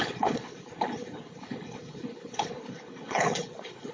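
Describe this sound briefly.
Irregular clicks and knocks of raw blue crab pieces being handled in a plastic bowl and set into a skillet of sauce, with several louder clatters of shell against bowl and pan.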